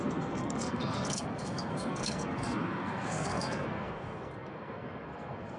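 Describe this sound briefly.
Steady rushing noise on a climber's body-mounted camera microphone, with many light metallic clinks from the climbing gear on the harness while he jams up a finger crack.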